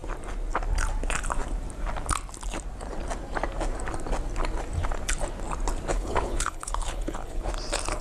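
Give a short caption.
A person chewing and crunching mouthfuls of rice and fried food eaten by hand, with a dense run of crisp clicks and crackles throughout.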